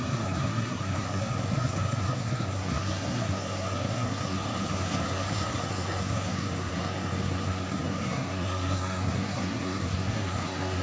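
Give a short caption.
Heavy trucks' diesel engines running on a steep hill road, a steady low drone.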